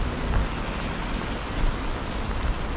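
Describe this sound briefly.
Steady rain falling on a wet paved path.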